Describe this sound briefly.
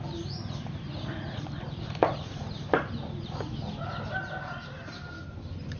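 Chickens clucking.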